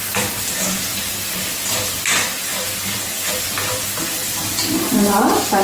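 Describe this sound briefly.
Chana dal, mustard seeds and curry leaves sizzling steadily in hot oil in a nonstick wok while being stirred with a silicone spoon: the tempering for lemon rice. A few sharp clicks sound over the sizzle.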